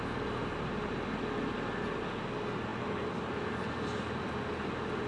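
Steady city street noise with a constant mid-pitched hum, from a stopped electric commuter train alongside and road traffic.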